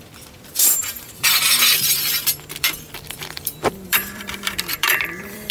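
Steel bar stock clanking and scraping against the steel base and vise of an abrasive cut-off saw as it is handled. There are a few sharp metal clanks, one about a second in and another near four seconds, with scraping in between and more clinks near the end.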